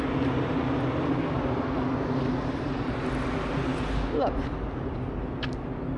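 Steady road traffic noise from cars on a wide road, with a constant low hum running through it.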